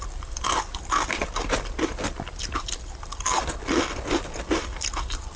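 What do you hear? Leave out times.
A person biting and chewing hard, crunchy penne-shaped pasta pieces: many sharp, irregular crunches one after another.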